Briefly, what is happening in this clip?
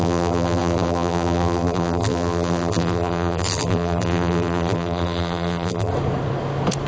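Car driving at road speed, heard from inside the cabin: steady road and engine noise.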